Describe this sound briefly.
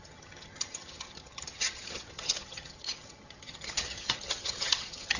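Razor knife with a dull blade cutting clear plastic sheeting glued over a plastic critter keeper lid: irregular small crinkles, clicks and scrapes as the blade works along the edge and the film gives.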